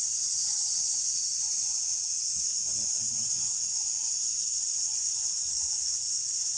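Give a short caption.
Steady, high-pitched insect chorus buzzing without a break.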